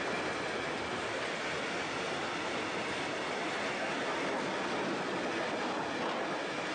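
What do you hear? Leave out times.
Freight train of container and tank-container wagons running past at speed: a steady, loud noise of steel wheels on the rails.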